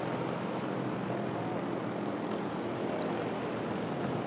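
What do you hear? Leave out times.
Large drum floor fans running with a steady whooshing hum.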